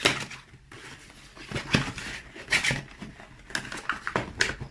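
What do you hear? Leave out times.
Cardboard retail box of a GoPro Hero7 being opened by hand.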